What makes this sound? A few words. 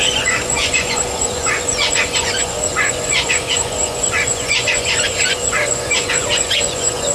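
bird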